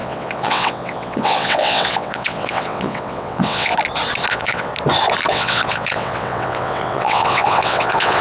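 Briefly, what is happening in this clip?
Wide-tip Molotow Speedflow 15 mm marker scraping across a painted surface as tags are written. The strokes come in short scratchy bursts with brief pauses between them.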